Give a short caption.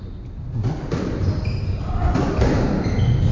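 Squash rally: the ball struck hard by rackets and smacking off the walls again and again, mixed with thudding footsteps and short high squeaks of court shoes on the wooden floor.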